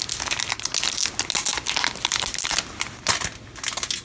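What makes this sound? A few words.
foil wrapper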